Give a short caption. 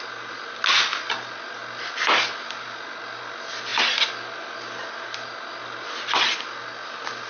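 Knocks and clatters of tomatoes being trimmed and gathered: a knife and the fruit striking a cutting board and a bowl.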